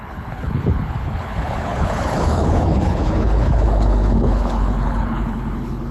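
A road vehicle passing close by, its low rumble swelling and fading over a few seconds, with wind buffeting the microphone.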